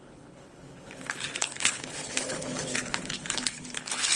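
A small plastic packet crinkling as it is handled, starting about a second in, with a run of light crackles.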